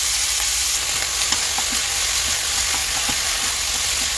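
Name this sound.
frying food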